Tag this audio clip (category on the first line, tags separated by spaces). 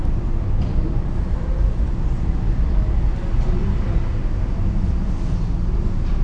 Soundscapes > Urban
ambiance ambience ambient atmosphere city field-recording France general-noise Montreuil people rumor soundscape street surburb traffic urban